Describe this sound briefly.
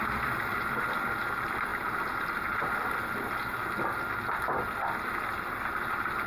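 Breaded fish fillets frying in hot oil in a skillet.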